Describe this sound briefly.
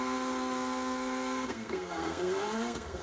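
A car engine revving hard during a burnout.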